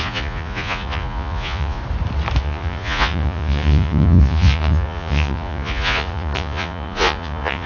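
Footsteps crunching on loose gravel, irregular steps, with a low rumble about halfway through.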